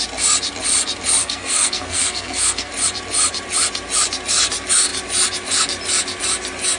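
A Chihuahua panting rapidly and evenly, about two to three breaths a second, while breathing nebulized mist inside a plastic inhalation hood, over a steady low machine hum.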